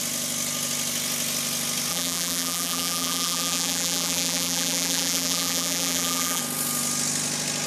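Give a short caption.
1962 Farmall 140's four-cylinder engine idling steadily. One sharp click sounds late on.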